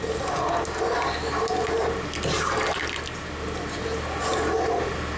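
Wooden spatula stirring lentil soup in a metal pot: the liquid sloshes irregularly, with a few sharp clicks of the spatula against the pot.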